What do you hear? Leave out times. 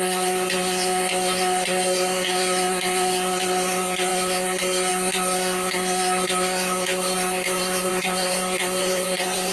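Bucket milking machine at work.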